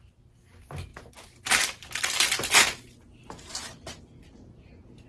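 Handling noise as the fan's control is worked and the person moves off: a few sharp clicks, then a loud crinkling rustle lasting about a second, from about one and a half seconds in, then a few fainter clicks. A ceiling fan runs faintly underneath.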